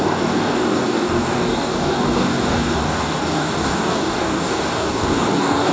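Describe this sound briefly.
Diesel engine of a UD Trucks Quester lorry running steadily.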